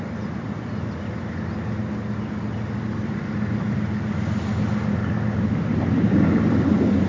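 Diesel locomotive engines of an approaching freight train, a steady low drone growing louder. Brief gusts of wind on the microphone about halfway through and near the end.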